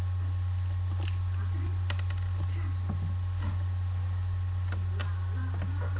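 Steady low electrical hum on the recording, with a few faint clicks and taps of small parts being handled in the fingers.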